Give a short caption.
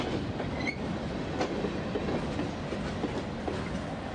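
Freight train of covered hopper cars rolling past close by: a steady rumble of steel wheels on rail with clicking over the rail joints and scattered brief high squeaks from the wheels.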